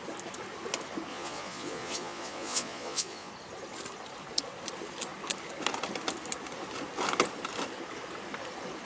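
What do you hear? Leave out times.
Plastic instant-noodle wrappers and seasoning sachets crinkling and tearing as they are handled, in irregular crackles.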